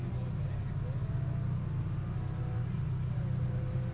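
Rally car engine idling, a steady low rumble that holds an even pitch throughout.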